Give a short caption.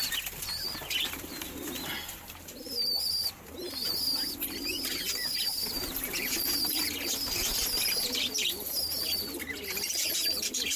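Domestic pigeons cooing and flapping their wings, over a constant chatter of high, quick chirps from other birds in the loft.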